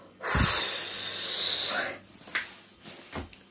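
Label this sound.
breathing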